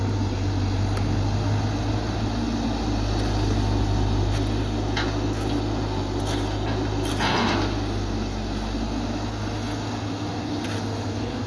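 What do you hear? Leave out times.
Caterpillar 312 hydraulic excavator's diesel engine running steadily under working load while digging and swinging. Three sharp knocks stand out above the engine.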